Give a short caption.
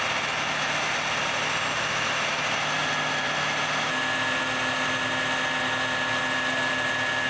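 Utility bucket truck's engine running steadily to power the raised aerial lift.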